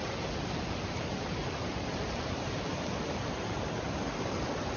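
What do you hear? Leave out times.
Waterfall close by: a steady, loud, unbroken rush of falling water.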